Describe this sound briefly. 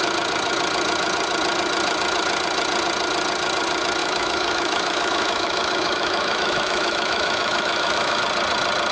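Car engine idling steadily and smoothly, a continuous even hum.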